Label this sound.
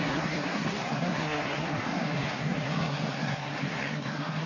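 motocross bike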